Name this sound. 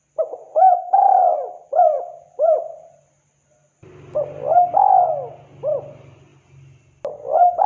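dove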